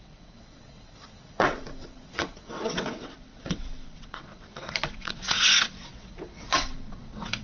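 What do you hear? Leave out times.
A plastic CD jewel case being handled and opened.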